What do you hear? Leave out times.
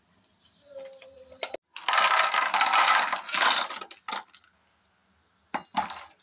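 Cashews frying in ghee in a nonstick pan, stirred with a spatula.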